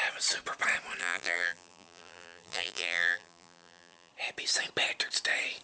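A man whispering close to the microphone in three short runs of words with pauses between.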